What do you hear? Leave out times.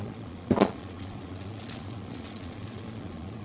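Home furnace running steadily in the background, with scattered clicks and knocks of things being handled on a table.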